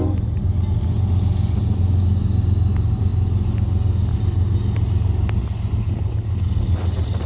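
A Union Pacific diesel locomotive's horn sounding and cutting off just under half a second in, then the loud, steady low rumble of the locomotives and rail cars passing, with scattered sharp clicks and short squeaks from the wheels on the rails.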